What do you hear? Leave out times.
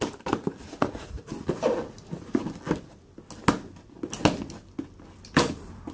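Hands unwrapping a taped parcel: packing tape and plastic wrapping crinkling and tearing in short irregular crackles, with a knife slitting the tape and cardboard being handled.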